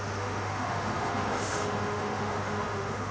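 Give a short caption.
A pause without speech: a steady low background hum with faint room noise.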